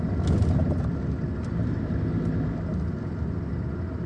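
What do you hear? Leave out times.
Caterpillar C13 diesel engine of an MCI D4500CL coach bus running under load.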